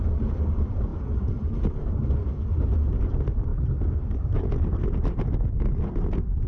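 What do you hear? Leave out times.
Wind buffeting the microphone of a camera mounted on a mountain bike riding downhill, over a steady rumble of knobby tyres on a rocky gravel trail. Frequent sharp clicks and knocks come from the bike rattling over stones.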